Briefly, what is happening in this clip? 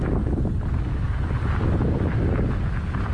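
Wind buffeting the microphone and mountain bike tyres rumbling over a dry dirt singletrack while riding at speed.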